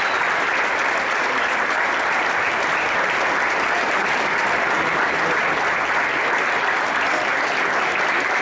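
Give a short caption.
Concert audience applauding, a steady, dense clapping that holds at an even level.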